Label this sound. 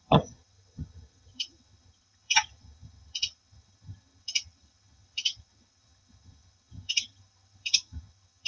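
computer mouse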